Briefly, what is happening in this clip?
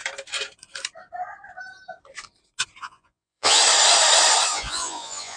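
Aluminium box profiles and spigot connectors being handled on a concrete floor and a wooden block, making scattered metal clicks, knocks and scrapes.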